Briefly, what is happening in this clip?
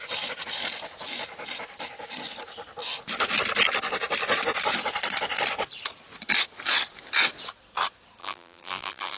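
Knife scraping along a whole sturgeon's skin in quick rasping strokes, first in dense runs.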